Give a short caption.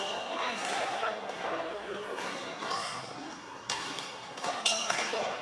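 Badminton doubles play in a large hall: many sharp racket strikes on the shuttlecock at irregular intervals, with short high squeaks and voices echoing in the hall.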